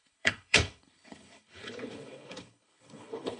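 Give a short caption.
OSB drawers being slid in and out on metal full-extension soft-close drawer slides and knocked into place: a string of short rolling runs, thunks and sharp clicks with pauses between them.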